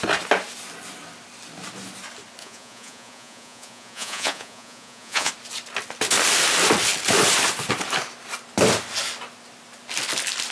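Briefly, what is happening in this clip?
Packing material and plastic-bagged parts being handled in and around a cardboard box: irregular crinkling and rustling of plastic and paper, with cardboard scrapes and knocks.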